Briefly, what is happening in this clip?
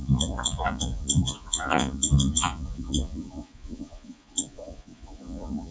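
Computer mouse buttons and scroll wheel clicking in quick runs while the 3D view is rotated and zoomed, with one more click later, faint over low room noise.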